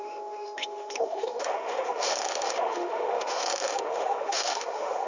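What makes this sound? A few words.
gravel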